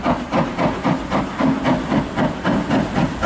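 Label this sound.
steam locomotive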